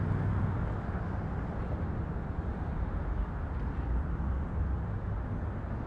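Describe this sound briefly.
New York City subway train in motion, heard from aboard the car.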